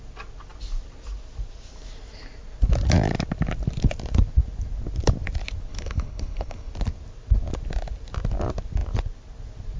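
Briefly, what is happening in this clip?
Handling noise from the camera being moved and repositioned.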